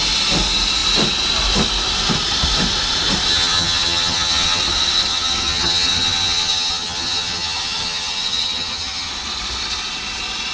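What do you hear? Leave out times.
Steam locomotive hissing steadily.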